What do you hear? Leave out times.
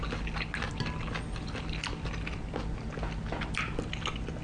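Close-miked eating of udon noodle soup: soft wet chewing clicks throughout.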